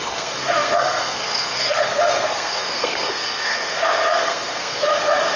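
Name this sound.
animal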